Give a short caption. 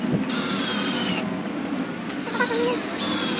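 Cordless drill driving screws into wooden slats.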